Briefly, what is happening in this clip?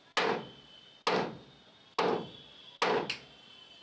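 Hand hammer striking the wooden panel-board box as it is fixed into a brick wall recess.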